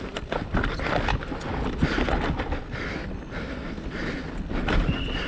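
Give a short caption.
Downhill mountain bike clattering over a rough, rocky trail at speed, with tyres striking rock and the bike knocking and rattling in a dense, uneven stream.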